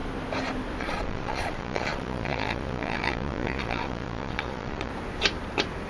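The threaded compass cap on the back of a Vixen Polarie star tracker being unscrewed by hand: a run of faint scraping sounds as the fingers turn it, then a few sharp clicks near the end, the loudest about five seconds in.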